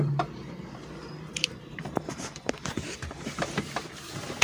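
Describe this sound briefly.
Irregular clicks, taps and knocks of hand tools and parts being handled during work inside a car's dashboard.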